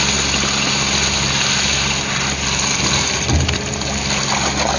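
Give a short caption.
Wet concrete gushing steadily out of a concrete pump's hose into a foundation beam trench, with the pump's engine running underneath.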